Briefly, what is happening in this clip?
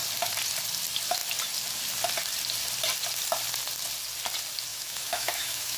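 Diced celery sizzling in hot oil in a nonstick wok.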